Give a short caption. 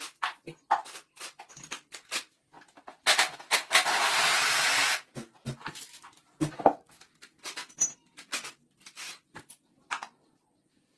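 Cordless drill running on wooden cabinet-door boards in three bursts.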